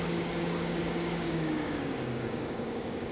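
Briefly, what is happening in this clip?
The spindle of a Doosan Puma 2600LM CNC lathe spins its 12-inch hydraulic chuck at 2,000 RPM with a steady hum.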